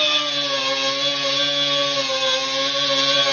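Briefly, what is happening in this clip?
Pneumatic die grinder with a small abrasive cut-off wheel cutting a high-speed steel tool bit.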